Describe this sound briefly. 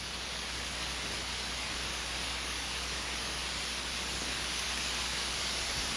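Hurricane wind and heavy rain making a steady, even hiss, with a steady low rumble underneath.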